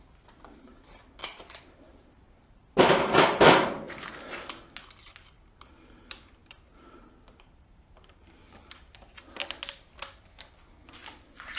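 Clicks and rattling of a spade bit being changed in the keyless chuck of a Ridgid Max Output cordless hammer drill, with a louder burst of clicking about two and a half seconds in and scattered small clicks near the end.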